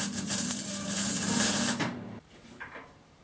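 Wire-feed (MIG) welder laying a weld on the steel sawmill frame: a steady crackling sizzle over a low hum, which stops abruptly about one and a half seconds in.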